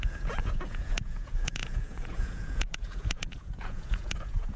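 Wind rumbling on the microphone, with scattered sharp clicks and knocks from footsteps on shoreline rock and a canoe carried overhead on a portage.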